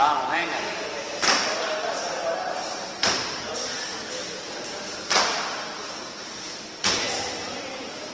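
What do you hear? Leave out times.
Feet landing hard on a wooden plyo box and on the gym floor during repeated box jumps.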